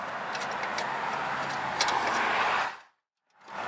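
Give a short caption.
Scattered light metallic clicks as bolts and mount hardware are handled by hand in an engine bay, over a steady background hiss.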